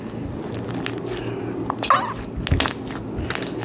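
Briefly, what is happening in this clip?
Fingers pressing and poking a thin brown slime full of foam beads and crunchy beads. It gives off scattered sticky pops and crunchy clicks, about six of them.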